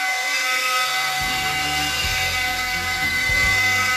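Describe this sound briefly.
AltMill CNC router spindle at 18,000 RPM driving a 16 mm flat roughing end mill through maple hardwood. It gives a steady high-pitched whine over the noise of the cut.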